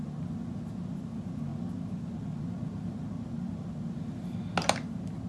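Steady low background hum, with a quick double click about four seconds in.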